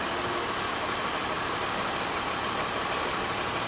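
Bedford MJ/MK 4x4 truck's engine running steadily at low speed, heard from inside the cab as the truck creeps forward.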